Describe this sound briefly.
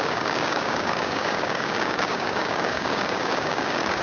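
Steady rush of wind noise over the camera microphone on a trike cruising at highway speed.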